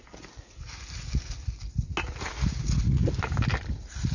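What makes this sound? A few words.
rocks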